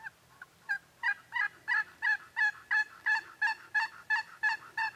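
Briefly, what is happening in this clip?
Turkey call run as a long series of hen yelps.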